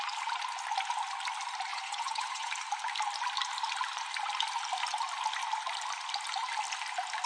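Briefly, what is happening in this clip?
Shallow seawater trickling and dripping in a rocky tide pool: a steady fizzing trickle dotted with many small crackles.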